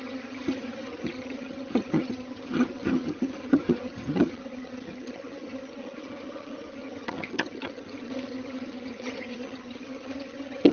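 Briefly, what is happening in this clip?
Honeybees buzzing in a steady, even hum around opened comb, with scattered light taps and clicks from handling.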